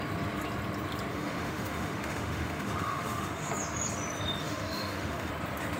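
Steady low background noise with a few faint, short, high bird chirps about three and a half seconds in.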